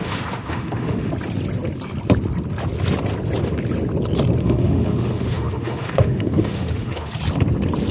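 Double-bladed kayak paddle stroking through the water, with wind buffeting the microphone. Two sharp knocks come about two and six seconds in.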